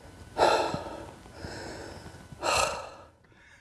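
A man breathing hard from the effort of climbing a steep stairway under load: two loud breaths, about half a second in and near three seconds, with a softer breath between.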